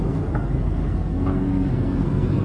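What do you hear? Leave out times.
Jet ski engine running steadily under way, with wind and water rushing past.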